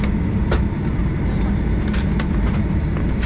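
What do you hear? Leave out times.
Cabin noise of a Boeing 737-800 taxiing, its CFM56-7B engines running at low power: a steady low rumble with a faint high whine.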